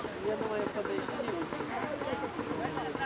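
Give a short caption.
Fire pump engine running steadily at high revs.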